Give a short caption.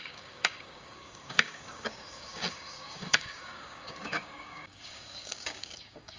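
A kitchen knife chopping a block of date-palm jaggery on a cutting board.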